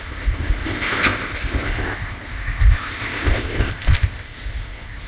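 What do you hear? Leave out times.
Wind buffeting a GoPro's microphone while a rider slides down a snowy slope: the hiss and scrape of edges on snow swell and fade with each turn, over a constant low rumble. A few sharp knocks from bumps.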